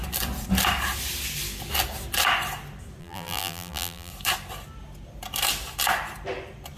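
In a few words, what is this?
knife chopping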